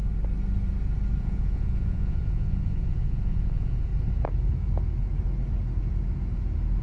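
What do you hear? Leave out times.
Steady low hum inside a Toyota Crown's cabin from the idling engine and running climate-control blower.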